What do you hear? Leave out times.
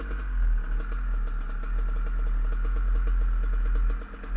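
Dirt bike engine running steadily with a few brief revs.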